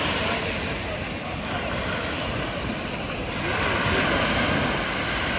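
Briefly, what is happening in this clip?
Small sea waves breaking and washing up a pebble beach, the surf swelling and easing, with wind on the microphone.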